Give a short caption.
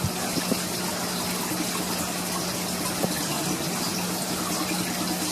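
Aquarium filtration running: a steady trickle and splash of moving water with a steady low pump hum underneath.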